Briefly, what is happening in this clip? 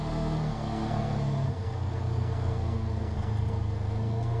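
Polaris RZR 900S side-by-side under way, its twin-cylinder engine running continuously, the pitch repeatedly rising and falling as the throttle is worked, heard from inside the cab.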